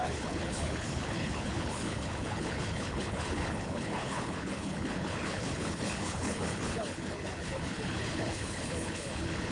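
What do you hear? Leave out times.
Intermodal freight cars carrying semi-trailers and containers rolling past at close range: a steady rumble of steel wheels on rail.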